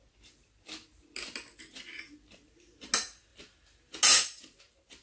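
Eating at a table: quiet chewing and small clicks of a metal spoon and wooden chopsticks against glass dishes. A louder brief noise comes about four seconds in.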